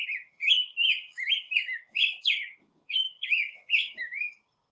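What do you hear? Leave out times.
Black-headed grosbeak singing.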